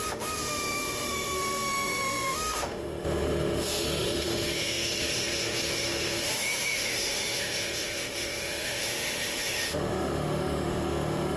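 Small high-speed power tools cutting down a bolt clamped in a bench vise. First a steady high-pitched motor whine dips twice as it loads up. After a short break, a cut-off wheel grinds through the bolt, its pitch sagging and recovering as it bites.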